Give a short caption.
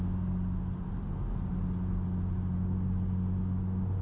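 Hyundai i30 N's 2.0-litre turbocharged four-cylinder heard from inside the cabin at steady motorway speed: a low, even drone over tyre noise on a wet road.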